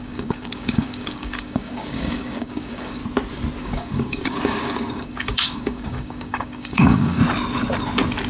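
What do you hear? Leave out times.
A man chewing food close to the microphone, with wet mouth smacks and scattered small clicks.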